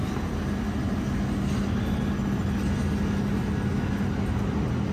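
Steady low hum over a constant rushing noise from a row of refrigerated vending machines running.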